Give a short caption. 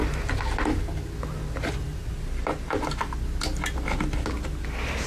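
Light, irregular clicks and taps from handling the phone and the wooden frame, over a faint steady low hum.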